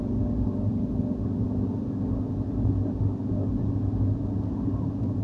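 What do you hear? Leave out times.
A car driving at speed, heard from inside the cabin: a steady low rumble of engine and road noise with a constant drone.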